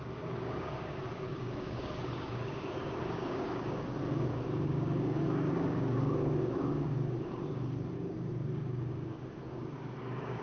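A motor vehicle's engine hum going by, swelling to a peak about halfway through and then fading. A single sharp click sounds near the end.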